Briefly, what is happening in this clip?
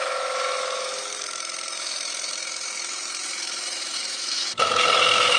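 Laguna wood lathe spinning a pine disc while a turning gouge shears across its face, a steady hum with a cutting hiss that changes abruptly several times.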